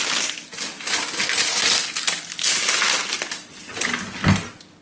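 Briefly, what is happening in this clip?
A plastic zip bag crinkling in irregular bursts as it is handled.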